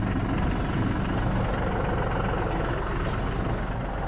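A John Deere loader tractor's engine idling steadily with an even low hum.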